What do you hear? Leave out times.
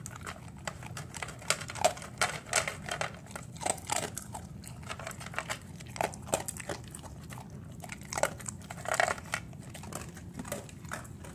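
A dog eating dry kibble from a metal bowl: irregular crunches and clicks coming in short clusters.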